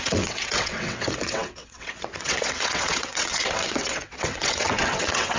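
Packaging being unwrapped by hand: irregular crinkling and rustling with a few sharper snaps and tears.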